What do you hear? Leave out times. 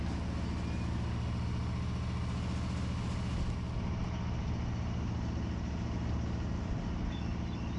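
Wood-Mizer LT40 portable band sawmill running.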